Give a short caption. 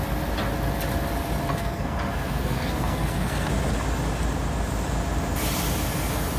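Diesel engine of a Kobelco hydraulic excavator running steadily under load as it drags a steel sand-dredge barge.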